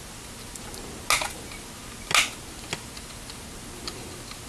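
Plastic parts of a Generation Toy GT-2 Tyrant transforming figure clicking as its leg panels are pushed into place: two sharp clicks about a second apart, then a few faint ticks.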